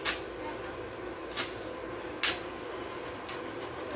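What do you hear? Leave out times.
Stick (coated-electrode) arc welding on the thin sheet-steel floor of a truck cab, done in short tacks.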